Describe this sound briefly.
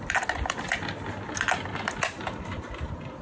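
Plastic blister packaging crinkling and the plastic housings of a wireless motion-sensor door chime clicking and knocking as they are handled.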